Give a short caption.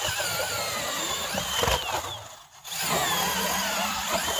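Cordless drill driving an ice auger as it bores a hole through lake ice. It whines steadily, its pitch sagging and rising with the load.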